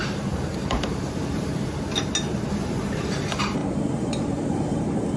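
Chopsticks and plates clinking on a table: a few short sharp clicks, the loudest about half a second in, over a steady background hum.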